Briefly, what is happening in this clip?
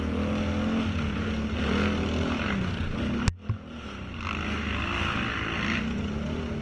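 Twin-cylinder quad (ATV) engine of over 550 cc running under load, its revs rising and falling again and again.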